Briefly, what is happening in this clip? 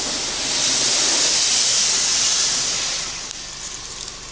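Touchless car wash rinse arm spraying water over the car during the spot-free rinse, heard from inside the cabin.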